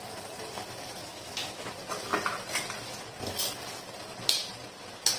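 Potato, onion and tomato mixture with eggs cooking in a pan with a steady sizzle. A string of short, sharp taps and clinks runs through it, loudest near the end.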